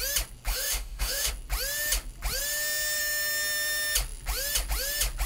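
Airsoft gun motor spinning freely with no load, switched through a T238 trigger-switch MOSFET: quick bursts of about two and a half a second, each a whine rising in pitch and cut off abruptly, with one longer steady run of about a second and a half in the middle. The sharp stops are the MOSFET's active braking halting the motor at once on trigger release.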